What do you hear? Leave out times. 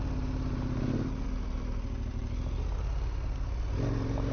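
KTM 1290 Super Adventure R's V-twin engine running as the motorcycle is ridden off-road, its note rising and falling with the throttle over a steady rushing noise.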